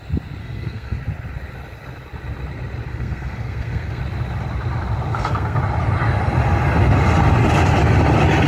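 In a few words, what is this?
freight train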